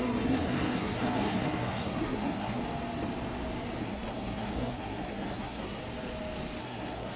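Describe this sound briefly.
Running sound inside a Seoul Metro Line 4 4000-series train with Mitsubishi GTO VVVF drive. Over the rumble of the running train.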